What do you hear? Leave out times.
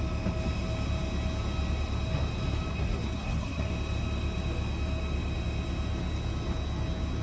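Steady jet-turbine whine on an airport apron.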